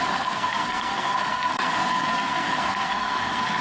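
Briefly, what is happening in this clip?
Milling machine running steadily with a high whine while drilling an angled passageway into a pump casting.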